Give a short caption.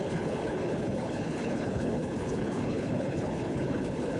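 Freight train of railway tank cars rolling past close by, its wheels running on the rails with a loud, steady noise throughout.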